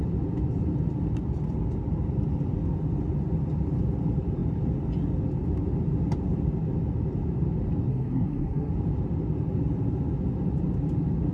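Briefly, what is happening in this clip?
Airbus A321-200 cabin noise in flight: the steady low rumble of the engines and airflow, with a faint steady hum above it.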